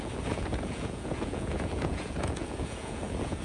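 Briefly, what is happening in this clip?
A passenger train coach running along the track: a steady rumble of wheels on the rails, mixed with rushing air.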